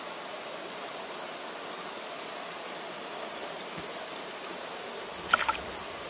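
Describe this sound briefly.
Crickets and other insects trilling in a steady high-pitched chorus with a fast pulse, broken by a few sharp clicks.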